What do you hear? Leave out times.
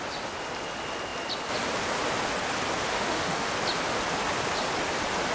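Rushing river water, a steady noisy rush that changes abruptly in loudness several times.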